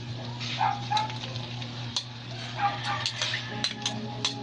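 Metal spatula scraping and clicking against a pan as chilies frying in pork fat are stirred, with a sizzle underneath.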